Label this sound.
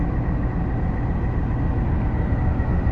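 diesel locomotive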